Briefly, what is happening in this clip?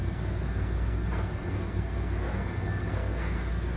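MBTA Green Line light rail car running along the track, heard from inside the passenger cabin: a steady low rumble.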